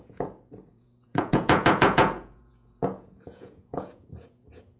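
An aluminum air-compressor valve head knocking and rattling against a wooden workbench as it is scrubbed with a rag: scattered knocks, with a quick run of about seven loud knocks a little over a second in.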